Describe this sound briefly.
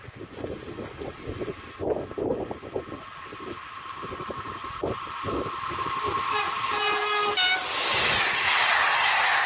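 SNCF BB 7200-class electric locomotive hauling a rake of Corail coaches past at speed. A steady high tone builds as it approaches.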